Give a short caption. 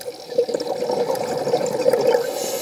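Scuba regulator breathing heard underwater.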